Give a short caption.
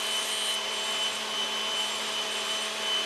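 Table-mounted router running steadily with a high whine while an ebony fretboard blank is flush-trimmed to a template on it.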